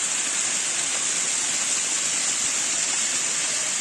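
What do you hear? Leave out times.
Small waterfall pouring into a rock pool: steady rushing and splashing water.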